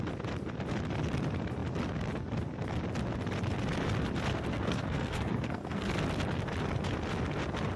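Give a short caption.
Wind buffeting the microphone aboard a moving passenger train, over the train's running noise.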